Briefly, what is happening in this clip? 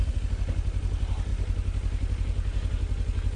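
Kawasaki Ninja 300's parallel-twin engine running steadily at low speed as the bike rolls slowly down a loose, rocky dirt track.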